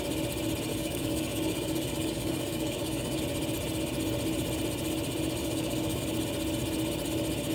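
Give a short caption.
Small-hole EDM drill sparking a 0.15 mm tube electrode into stainless steel: a high-pitched whine over the steady hum of the machine.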